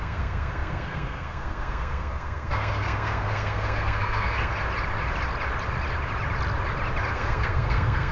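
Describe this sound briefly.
Wind rumbling on the microphone, with birds calling over it.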